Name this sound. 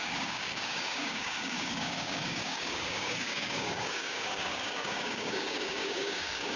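jigsaw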